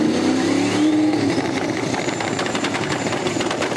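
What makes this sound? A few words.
race car engine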